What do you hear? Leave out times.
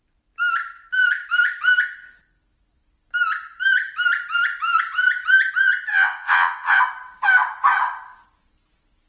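Three-reed batwing diaphragm turkey mouth call played to imitate a hen turkey: short runs of yelping notes.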